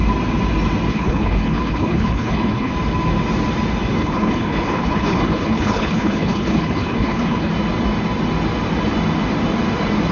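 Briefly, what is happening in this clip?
Kawasaki R188 subway train braking to a stop.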